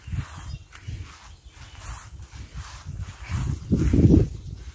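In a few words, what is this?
wheelbarrow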